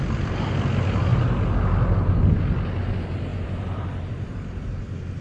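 A vehicle passing on a nearby road: a low rumble that builds to its loudest about two seconds in, then fades away.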